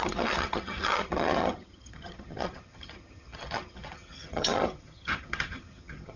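Metal legs and pot-support arms of a small folding gas camping stove being handled, scraped and clicked into place, a quick run of rattling scrapes and clicks with the loudest about four and a half seconds in.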